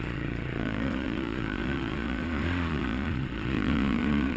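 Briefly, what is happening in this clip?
Off-road dirt bike engine running under the rider, its pitch rising and falling as the throttle is worked.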